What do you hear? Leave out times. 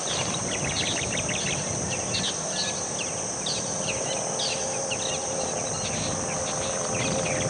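Steady high-pitched drone of insects, with many short chirps scattered over it throughout.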